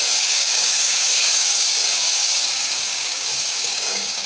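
Tomato paste masala sizzling in hot oil in a kadai while a spatula stirs it. The steady frying hiss eases slightly toward the end.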